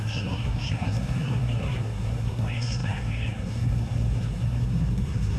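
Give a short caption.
Idling car engines making a steady low drone, with indistinct voices talking over it. There are no revs or passes.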